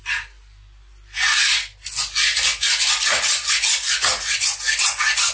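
Hacksaw blade sawing through a goat kid's neck bone and meat: a few short strokes, a pause, then quick, steady back-and-forth strokes from about one and a half seconds in. The neck is being scored part-way through, not cut off.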